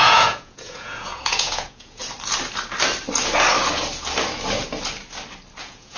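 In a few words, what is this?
human breathing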